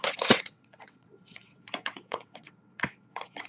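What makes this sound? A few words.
card pack wrapper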